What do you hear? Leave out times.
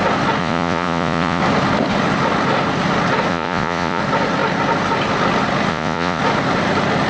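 Engine powering a vintage sawmill, running steadily.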